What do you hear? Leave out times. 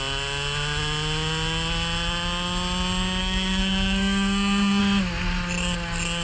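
Racing kart's engine heard from on board, revving up and down through a lap: the pitch climbs along the straights and drops off sharply into the corners.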